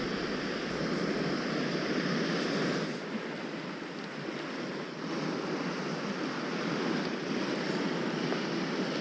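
Small sea waves washing up a gently sloping sandy beach: a steady rush of surf that eases slightly about two and a half seconds in and builds again a couple of seconds later.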